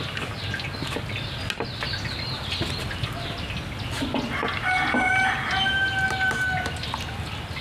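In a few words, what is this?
rooster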